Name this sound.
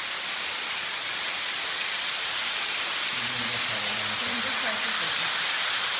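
stream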